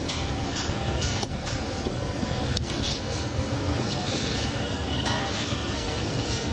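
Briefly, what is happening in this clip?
Loud, steady mechanical rumble with scattered clicks and rattles, like heavy machinery running.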